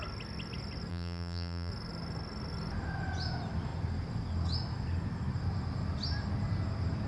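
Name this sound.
insects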